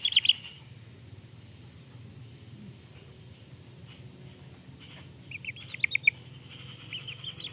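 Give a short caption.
Young chicken peeping close by in two bursts of rapid, high-pitched chirps.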